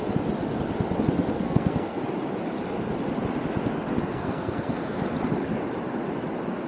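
Wind buffeting the microphone in an uneven, fluttering rumble, over the wash of a choppy sea.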